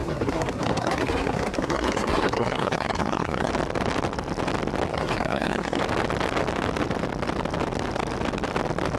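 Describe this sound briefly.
Bass boat running at speed on open lake water: a steady rush of wind buffeting the microphone over the outboard motor and water noise.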